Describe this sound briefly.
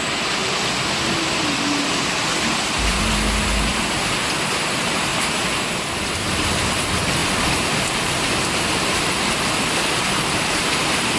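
Steady rain falling on broad leaves and foliage: an even hiss throughout.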